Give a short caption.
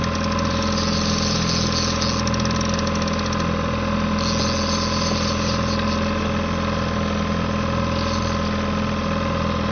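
Boat's outboard motor idling steadily through the whole stretch, with a constant hum.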